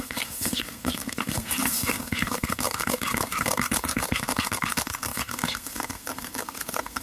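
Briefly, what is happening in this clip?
A sponge squeezed and scrunched close to the microphone for ASMR: a dense, irregular crackling and squelching.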